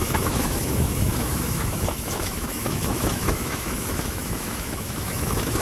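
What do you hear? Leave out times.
Wind buffeting the camera microphone on a mountain bike descending fast, mixed with the rumble of tyres on a dirt trail and small rattles from the bike.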